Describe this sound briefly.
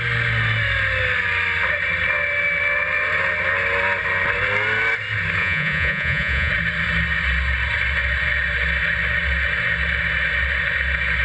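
Turbocharged Mazda 13B two-rotor rotary engine of an open-wheel hillclimb racer, heard on board at racing pace: the revs climb and fall again and again through the gears.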